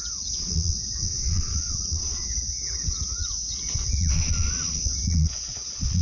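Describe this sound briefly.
Steady high-pitched drone of insects in the riverside grass.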